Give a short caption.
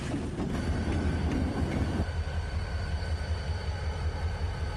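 Diesel-electric locomotives led by Southern SD40 3170 running with a steady low engine rumble.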